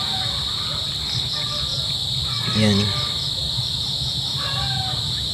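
Crickets chirping in a steady, unbroken high-pitched chorus, with faint background voices and a short voice-like sound about three seconds in.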